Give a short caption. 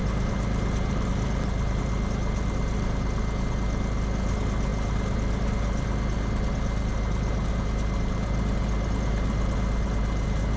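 Cessna 182 Skylane's piston engine and propeller idling steadily, a low even drone, as the aircraft holds short of the runway before takeoff.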